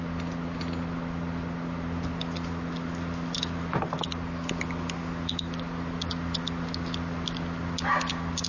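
Light metallic clinks and one sharp click as 7.3 Powerstroke injector parts and hold-down hardware are handled and set in place, over a steady low hum. A dog barks a few times near the end.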